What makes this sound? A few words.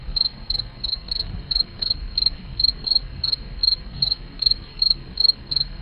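cricket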